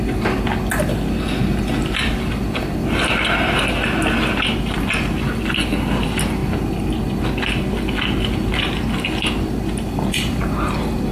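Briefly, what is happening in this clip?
Close-up sound of a person chewing and eating seafood boil in butter sauce.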